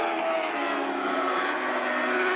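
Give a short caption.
Several Lightning Sprint race cars' high-revving motorcycle engines racing past on a dirt oval, their overlapping pitches rising and falling as they drive through the turns.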